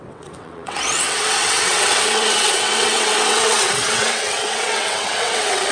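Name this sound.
power tool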